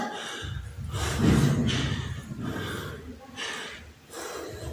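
A man breathing hard during a bodyweight workout, with about five heavy breaths roughly a second apart.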